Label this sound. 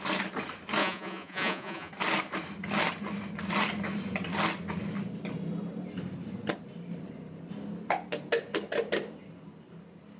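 knife chopping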